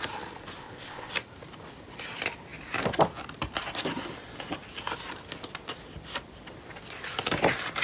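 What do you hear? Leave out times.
Pages of a large hardcover photo book being turned by hand.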